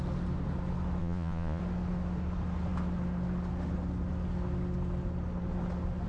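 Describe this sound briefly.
A boat's engine running steadily at constant revs, with water washing past the hull.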